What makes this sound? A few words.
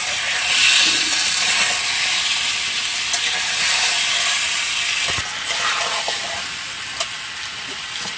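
frying food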